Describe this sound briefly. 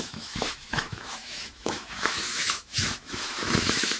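Quick, irregular rustling and crinkling of an Aegismax ultralight down sleeping bag and its nylon stuff sack as the bag is crammed in by hand, heard played back sped up.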